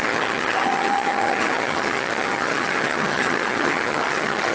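A church congregation applauding steadily, many hands clapping together.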